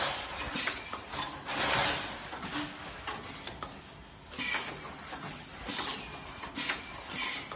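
Pneumatic flip-flop sole punching machine cycling: about eight sharp punch strokes at irregular intervals, each followed by a quick hiss of released air.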